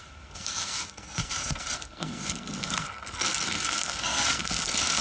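Cardboard box flaps and plastic wrapping being pulled open and rustled, with a couple of sharp knocks. The rustling grows louder and denser in the second half.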